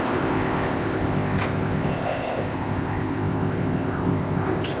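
Steady background rumble of street traffic, with two light clicks, one about one and a half seconds in and one near the end.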